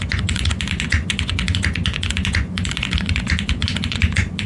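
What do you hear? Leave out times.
Typing on a Wind Studio Wind65 custom 65% mechanical keyboard: a dense, steady stream of key clacks.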